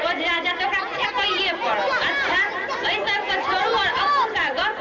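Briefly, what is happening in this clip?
Overlapping voices: several people talking at once.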